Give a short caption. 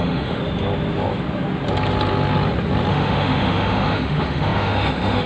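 Small aquarium filter pump running with a steady low hum.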